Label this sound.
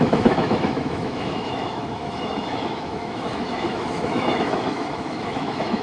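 freight train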